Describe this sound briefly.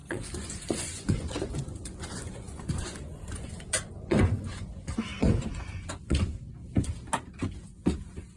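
Footsteps and scattered knocks on a camper trailer's floor and steps.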